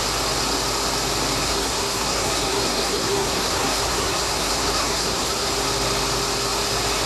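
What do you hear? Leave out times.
Hardinge HC lathe with an OmniTurn CNC attachment running a motion demo cycle.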